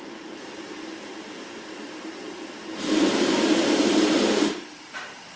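Narrow-gauge steam locomotives standing in steam give a steady low hiss. About three seconds in, a loud blast of steam hisses for about a second and a half and cuts off, followed by a brief short puff.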